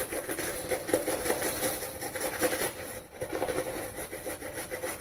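Omega boar-bristle shaving brush scrubbing quickly over a stubbled face, working shaving soap and a little added water up into a lather. It makes a soft, continuous, rapid brushing noise with a brief pause about midway.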